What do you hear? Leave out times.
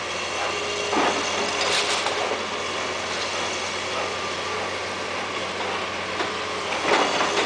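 Long-reach demolition excavator's diesel engine running steadily while brick masonry is pulled down.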